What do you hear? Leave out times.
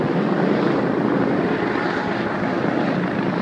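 Police helicopter flying overhead.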